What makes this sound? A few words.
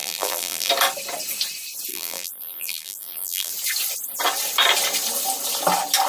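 water tap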